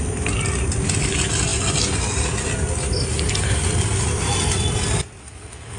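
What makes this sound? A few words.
sparkler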